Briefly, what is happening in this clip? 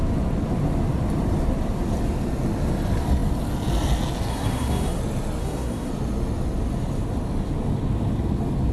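Steady low road and engine rumble heard from inside a moving car.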